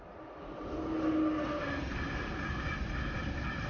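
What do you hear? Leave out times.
Freight train of container wagons passing over a level crossing, wheels running on the rails.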